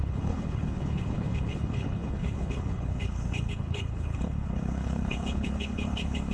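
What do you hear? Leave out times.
Motorcycle ride in traffic heard from an onboard camera.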